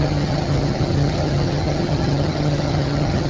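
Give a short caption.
Steady road and engine noise of a truck cruising at highway speed, heard from inside the cab.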